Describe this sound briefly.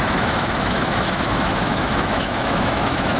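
Combine harvester running at a steady level as it cuts standing rice: a dense mechanical noise from the engine and the cutting header.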